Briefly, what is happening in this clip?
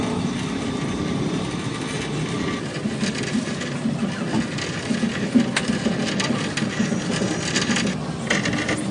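Metalworking on steel held in a vise: a small power tool runs steadily.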